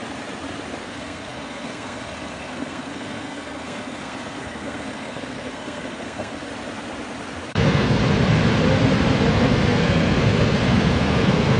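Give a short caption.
Rushing water from waterfalls, in three cuts.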